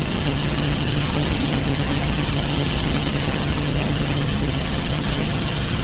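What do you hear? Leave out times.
Onboard audio of an FPV model aircraft in flight: the motor and propeller make a steady, loud hum whose pitch drifts slightly up and down with the throttle, under heavy wind rush over the camera microphone.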